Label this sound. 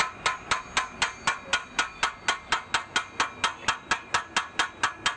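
metal tapping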